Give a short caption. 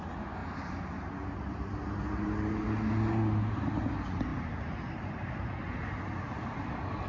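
Jet airliner on low final approach passing overhead, its engine noise swelling and sweeping in pitch as it goes over. Road traffic runs underneath.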